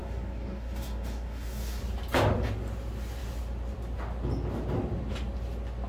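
The steel hood of a 1956 Chevy Bel Air being pressed down and worked on its hinges: one sharp clunk about two and a half seconds in, then a few softer knocks, over a steady low hum.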